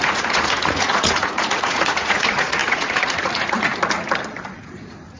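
Audience applauding, the clapping dying away in the last second.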